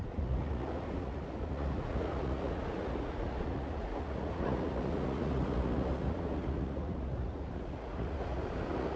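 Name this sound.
surf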